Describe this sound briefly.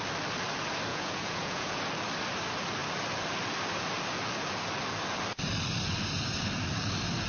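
Jet engine running in afterburner: a loud, steady, dense noise.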